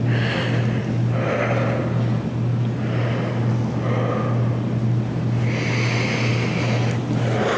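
A person breathing heavily through a held stretch: soft, separate breaths about every second or so over a steady low hum, then a much louder rush of breath near the end.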